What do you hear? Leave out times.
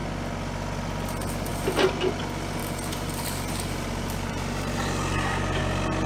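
Kubota mini excavator's diesel engine running steadily under work as the machine clears brush and saplings, with a few sharp knocks from the bucket working the brush.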